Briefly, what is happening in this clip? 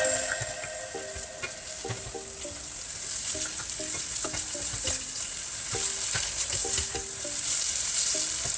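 Chicken pieces sizzling in a stainless steel saucepan while being stirred with a spatula.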